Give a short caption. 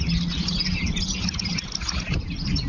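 Many small birds chirping continuously over a steady low rumble.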